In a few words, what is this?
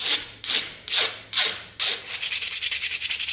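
file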